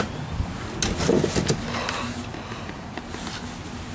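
Cardboard and packing paper rustling in a few short bursts as a boxed model is lifted out of a shipping carton, over a faint low steady hum.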